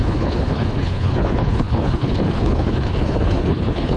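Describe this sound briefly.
Wind rushing over the microphone of a moving motorcycle, with a steady low rumble underneath.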